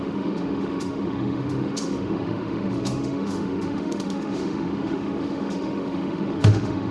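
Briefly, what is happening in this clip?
Induction cooktop running under a wok, a steady electrical hum with fan noise, while the oil heats.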